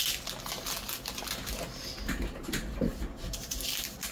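Small plastic bags of diamond-painting drills being handled and sorted: irregular light clicks from the resin drills and bags, with soft plastic rustling.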